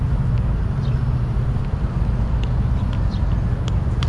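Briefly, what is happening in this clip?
Steady low outdoor rumble with faint short high chirps and ticks scattered through it.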